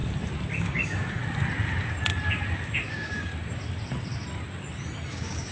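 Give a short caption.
Birds chirping.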